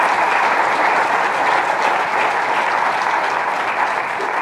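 Audience applause from a seated crowd, a steady mass of clapping that eases slightly and stops near the end.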